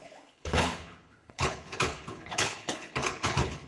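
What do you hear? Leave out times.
Steel safe deposit box drawers being pulled out and rummaged through, with irregular metal clanks, rattles and scrapes of sheet steel throughout.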